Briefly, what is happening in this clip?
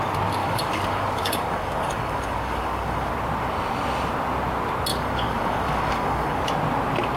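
Small metal clicks and taps of stunt-scooter headset parts (bearings, cups and shim) being handled and fitted onto the fork. A handful of sharp ticks are spread through, over a steady background hiss.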